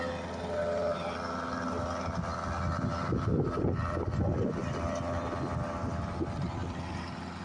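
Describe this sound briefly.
Construction machinery running with a steady engine drone.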